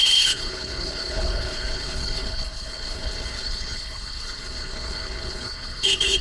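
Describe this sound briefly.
Motorcycle engine running under way with wind noise, broken by vehicle horn honks.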